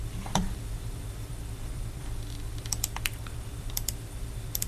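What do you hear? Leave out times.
Computer mouse clicks, scattered singles with some quick double and triple clicks, over a faint steady low hum.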